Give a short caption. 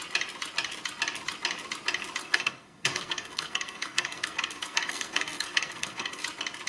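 Industrial cylinder-arm sewing machine stitching leather.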